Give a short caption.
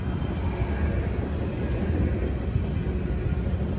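A BNSF mixed freight train's tank cars and covered hoppers rolling past close by, with the loud, steady rumble of steel wheels on the rails.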